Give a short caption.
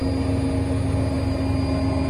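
Zanussi IZ front-loading washing machine running a service-mode spin.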